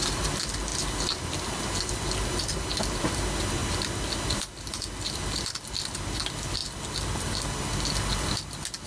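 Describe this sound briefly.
Several hedgehogs crunching dry pellet food from dishes: a dense scatter of small irregular clicks and crunches over a steady background hiss with a faint hum, easing off briefly a few times.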